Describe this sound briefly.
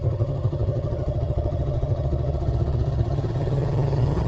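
Motorcycle engine running while riding, with a fast steady pulse. Its note dips slightly.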